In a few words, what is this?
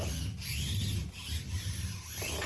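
RC truck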